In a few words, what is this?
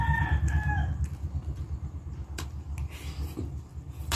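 rooster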